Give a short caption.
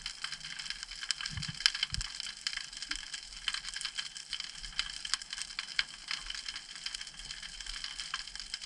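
Underwater ambience over a seagrass bed: a dense, steady crackle of snapping shrimp clicking.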